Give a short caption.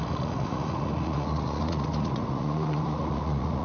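Steady low engine rumble with a constant hum.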